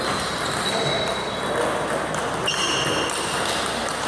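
Table tennis balls clicking off bats and tables, with sharp pings that ring on briefly, about 2.5 s in and again near the end, over the chatter and echo of a sports hall where several tables are in play.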